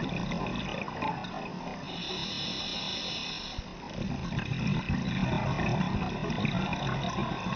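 Scuba diver breathing through a regulator underwater: low bubbling of exhaled air, a hissing inhale from about two to four seconds in, then exhaled bubbles again.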